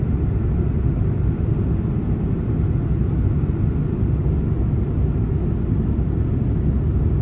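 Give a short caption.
Steady low rumble of a Boeing 787-9 airliner, the even engine and airflow noise heard inside the cabin.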